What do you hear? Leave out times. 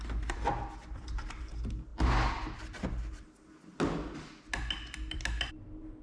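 Hand work on a workbench: an irregular run of knocks, clicks and light clatter as tools and small parts are handled.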